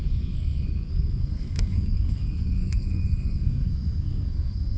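Steady high-pitched insect chorus over a constant low rumble, with a couple of faint clicks.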